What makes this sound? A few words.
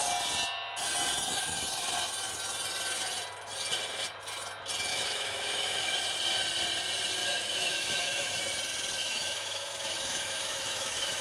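circular saw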